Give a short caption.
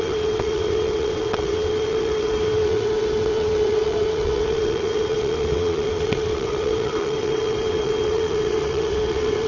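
Steady electrical hum from the home solar power gear, one unchanging mid-pitched tone, while the MPPT charge controller charges the 24 V battery bank at about 51 amps.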